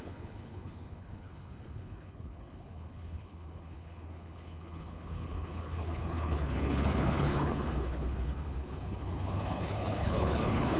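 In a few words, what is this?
tractor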